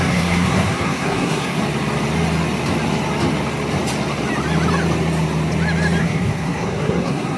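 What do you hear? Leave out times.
Concrete mixer truck's diesel engine running, its low hum stepping up and down in pitch several times.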